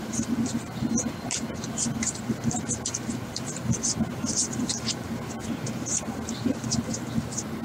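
Trading cards being flicked one by one off the front of a hand-held stack, each one a faint short swish of card sliding on card, two or three a second, over a faint steady low hum.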